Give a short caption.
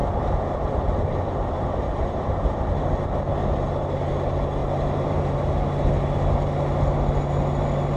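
Steady drone of a vehicle travelling at highway speed: road noise under a low engine hum whose pitch shifts slightly a few times.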